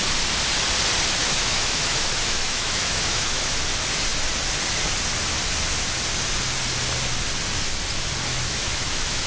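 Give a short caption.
Steady, loud rush of water, like a waterfall or river rapids.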